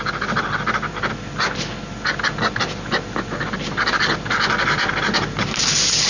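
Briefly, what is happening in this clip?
Metal pen nib scratching on paper in quick, uneven strokes, with a person's audible breathing.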